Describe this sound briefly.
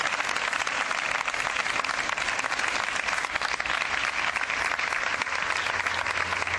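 A crowd applauding: dense, steady clapping from many hands.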